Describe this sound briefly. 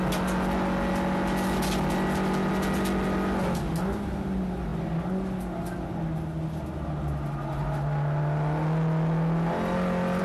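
Golf MK7 GTI race car's 2.0-litre turbocharged four-cylinder engine heard from inside the cabin. It runs hard at speed.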